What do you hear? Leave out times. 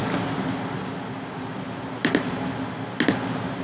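Computer mouse clicking.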